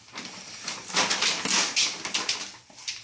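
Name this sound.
plastic bag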